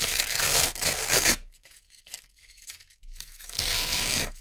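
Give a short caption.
Hook-and-loop (Velcro) strips and discs being peeled off a board one after another.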